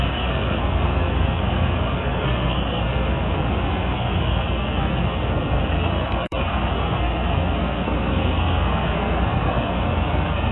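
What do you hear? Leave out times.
Steady low rumble of outdoor background noise on the camera microphone.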